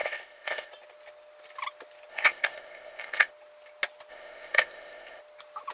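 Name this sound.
appliance installation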